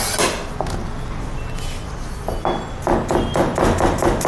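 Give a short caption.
Cleaver shredding cabbage on a plastic cutting board.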